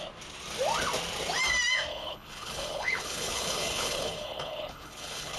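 Toy remote-control car's small electric motor whirring, with several short revs that rise and fall in pitch; the loudest and longest comes a little under one and a half seconds in.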